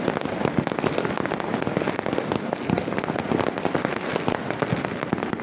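Many fireworks and firecrackers going off across a town at once: a dense, unbroken crackle of pops and bangs.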